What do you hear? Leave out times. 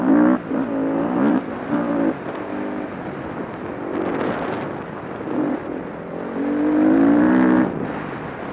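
KTM 350 SX-F motocross bike's single-cylinder four-stroke engine revving hard and easing off again and again as it is ridden on a dirt track.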